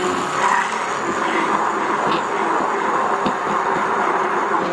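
Handheld stick blender running steadily at full speed, its motor whining as it whips eggs, egg whites and cream in a glass measuring cup.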